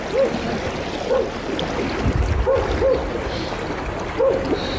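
Floodwater flowing across a ranch yard, a steady rushing wash of water. Over it, about six short, faint calls, some in quick pairs.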